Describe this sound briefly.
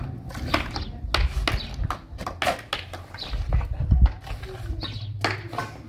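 Bricklaying trowels tapping and scraping on concrete blocks and wet mortar: a string of sharp, irregular knocks and scrapes.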